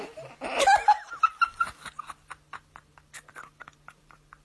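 A person laughing: a breathy burst, a louder outburst about half a second in, then short giggles that trail off in quick, fading pulses.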